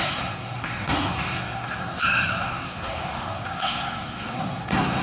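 Plastic table tennis ball clicking on the table and paddle. A few scattered light bounces come as the server gets ready, then a sharp, loud hit about four and a half seconds in as the serve is struck.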